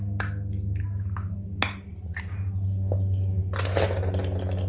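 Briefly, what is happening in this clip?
Small hard plastic Playmobil toy parts clicking and snapping together by hand as a toy wheelbarrow is put together, with sharp clicks all through.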